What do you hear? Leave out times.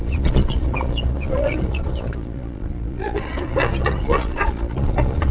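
Shopping cart rolling across a hard floor with a steady low rumble, its load rattling and knocking as it moves, with a few short high squeals over the top.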